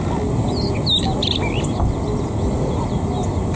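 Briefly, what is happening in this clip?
Male Siberian rubythroat singing: repeated high phrases of quick, varied warbling and trills with short pauses between them, over low steady background noise.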